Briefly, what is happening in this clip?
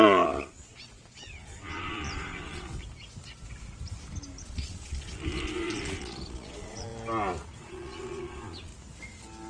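Cattle mooing over and over, about a dozen calls of different pitch and length.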